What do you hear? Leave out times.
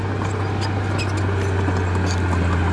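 Small crawler bulldozer's diesel engine running steadily under load as it pushes dirt and rock, with frequent short clanks and scrapes over the low engine hum.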